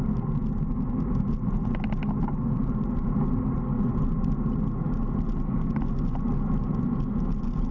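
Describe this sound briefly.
Wind buffeting a handlebar-mounted action camera's microphone on a moving road bike, with road and tyre noise underneath: a loud, steady low rumble. A few faint clicks come through it.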